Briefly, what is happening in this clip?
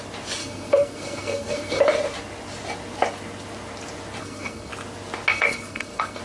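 Soft roasted peppers being slid off a wooden spatula into a small glass jar: faint wet squishes and light taps of the spatula and fork against the glass.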